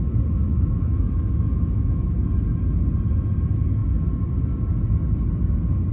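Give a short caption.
Steady cabin rumble inside an Airbus A321-200 airliner on descent.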